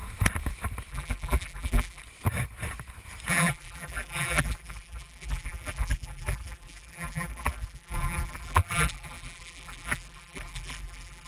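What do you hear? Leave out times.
Kiteboard planing fast over choppy sea: rushing water and spray, with the board knocking irregularly over the chop and heavy wind buffeting on the microphone.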